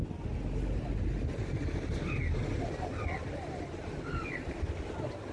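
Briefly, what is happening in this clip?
Busy street ambience.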